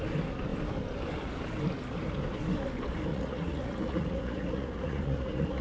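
A boat motor running steadily under way, with water rushing and splashing in the wake and wind buffeting the microphone.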